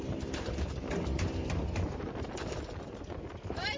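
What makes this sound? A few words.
pickup truck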